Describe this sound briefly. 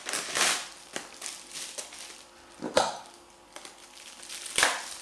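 A padded mailer envelope being torn open and a plastic-wrapped CD handled: irregular tearing, rustling and crinkling with sharp crackles.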